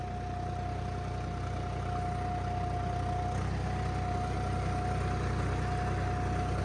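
Swaraj 855 4x4 tractor's three-cylinder diesel engine running steadily at about 1200 RPM while pulling an 11-tine cultivator, holding its speed without bogging down under the load. A steady whine rides over the engine note, and the sound grows a little louder toward the end.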